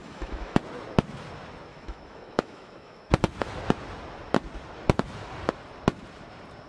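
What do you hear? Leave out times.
Starmine fireworks barrage.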